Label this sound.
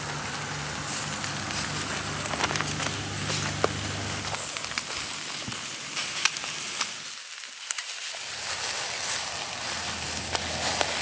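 grilling food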